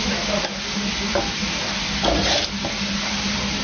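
Stir-fried frog with winged beans sizzling in a hot wok while a metal ladle scoops it out onto a plate, with a few short scrapes and knocks of metal on the wok.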